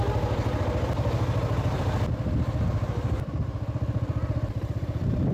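Motorcycle engine running with a steady, evenly pulsing low beat, just after being started, as the loaded bike sets off.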